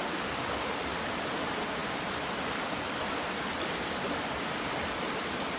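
Fast, shallow mountain stream rushing over and around boulders in rapids: a steady, even rush of water.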